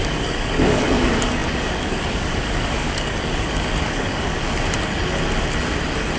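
Steady background hubbub of a busy exhibition hall, with a faint tick repeating about every two seconds.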